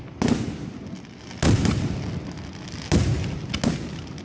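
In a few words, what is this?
fireworks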